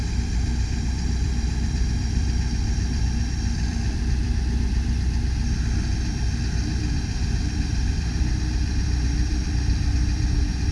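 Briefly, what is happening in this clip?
Ford F550 bucket truck's engine idling steadily while its hydraulic aerial boom is being moved, a constant low hum with thin steady whining tones above it.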